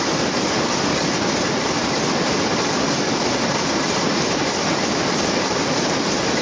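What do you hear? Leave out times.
Shuttleless towel looms running in a weaving shed: a loud, steady, dense mechanical clatter that never lets up.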